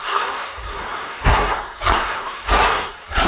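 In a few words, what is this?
footsteps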